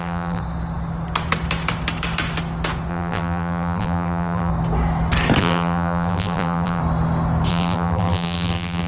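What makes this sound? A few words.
power tool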